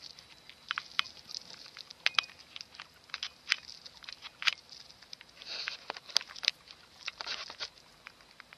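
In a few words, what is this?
scratching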